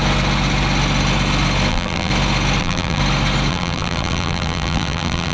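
A steady engine-like drone: a constant low hum under a broad hiss, unchanging throughout.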